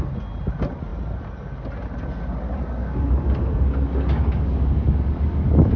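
Diesel engine of a Caterpillar wheel loader running with a steady low rumble, getting louder about three seconds in as it works, with a few sharp knocks.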